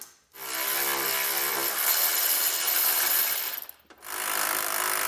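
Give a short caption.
Cordless electric ratchet spinning 18 mm nuts off bumper beam studs. It runs in three spells.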